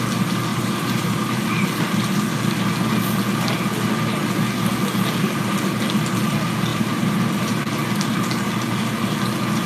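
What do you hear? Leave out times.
Steady whirring hum of a running kitchen appliance fan, with faint scattered crackles from meat frying in the pan.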